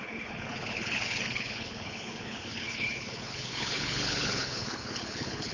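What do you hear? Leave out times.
Four-wheeler ATV engine running as it rides around.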